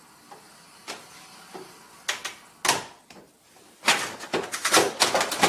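Pet door flap knocking and clattering as animals push through it: a few separate knocks, then a quick run of loud bangs in the second half as the flap swings back and forth.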